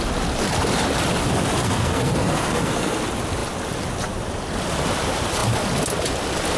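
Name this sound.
surf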